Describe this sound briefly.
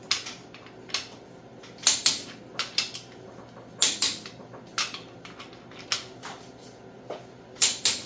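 Torque wrench clicking over on one cylinder-head bolt after another as the head bolts are rechecked for torque.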